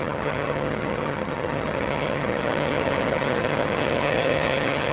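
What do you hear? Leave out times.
A steady mechanical drone with a faint held hum, slowly growing louder.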